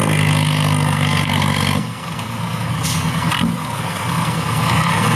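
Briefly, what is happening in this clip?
Six-wheel dump truck's diesel engine running, its revs rising and falling.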